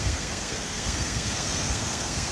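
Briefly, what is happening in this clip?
Surf breaking and washing up a sand beach: a steady rushing noise with a low rumble.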